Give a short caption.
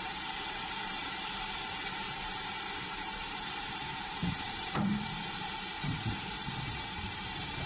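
Steam locomotive pulling away with a train: a steady hiss of steam.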